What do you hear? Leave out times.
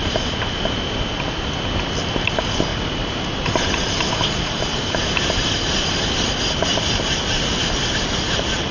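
Spinning reel and rod being worked slowly while a heavy lake trout is on the line: quiet reel winding with scattered light clicks and ticks, over a steady high-pitched whine.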